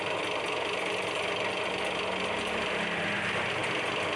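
Homemade coil-winding machine running: a used washing-machine motor driving a washing-machine gearbox through a small fan belt. It turns at very low speed with a steady mechanical hum.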